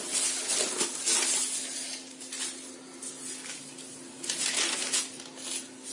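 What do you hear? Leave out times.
A hand rubbing and spreading a heap of ground roasted chana dal and powdered sugar over newspaper: irregular scratchy rustles of powder and paper, some louder than others, over a faint steady hum.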